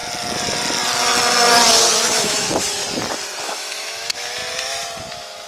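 DJI Phantom quadcopter's propellers whining, swelling to their loudest about one and a half seconds in as it flies close past, then easing off with the pitch wavering. A single sharp click about halfway through.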